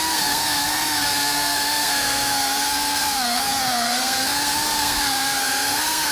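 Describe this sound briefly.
Brushless motors and propellers of a GEPRC Cinelog35 FPV cinewhoop drone whining in flight, heard through the onboard camera.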